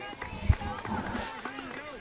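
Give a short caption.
Several voices calling and shouting across an outdoor field hockey pitch, overlapping and fairly distant.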